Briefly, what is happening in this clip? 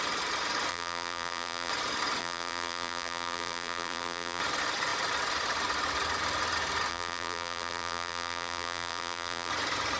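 Car engine idling with its ribbed serpentine belt and pulleys turning: a steady mechanical running noise with a faint high-pitched whine.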